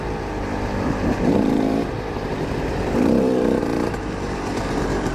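Dirt bike engine being ridden hard, its pitch rising and falling several times as the throttle is opened and rolled off.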